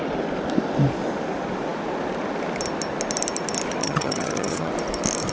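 Steady rush of river water. From about halfway, a run of quick, high clicks from a Pflueger President XT spinning reel being worked.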